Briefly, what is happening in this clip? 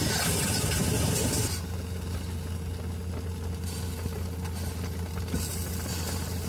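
Knocks and clinks of a stainless-steel frying pan and utensils on a ceramic hob.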